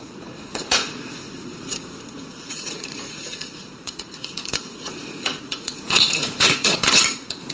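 A plastic zip tie being cinched tight, holding the chain guide up to the chain guard: one click about a second in, then several quick ratcheting pulls near the end.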